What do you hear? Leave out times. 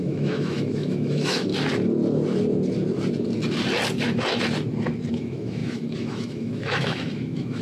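Foam sponges soaked with lathered soap being squeezed and kneaded by hand in a basin of suds: soft wet squishing punctuated by about seven sharp, short squelches as lather is forced out.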